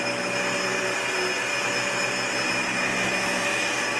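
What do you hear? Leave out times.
Dyson DC65 Ball Animal bagless upright vacuum cleaner, with its Panasonic motor, running steadily while being pushed back and forth over carpet, with a constant high whine over the rush of suction.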